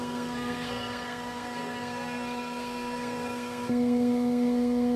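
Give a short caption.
Bitzer HSN 7461-70 semi-hermetic screw refrigeration compressors running under test: a loud, steady mechanical hum with a strong constant tone and its overtones.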